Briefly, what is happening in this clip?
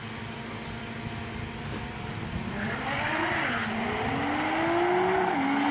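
Toyota Corolla 2.0 4WD drag car accelerating flat out down the strip.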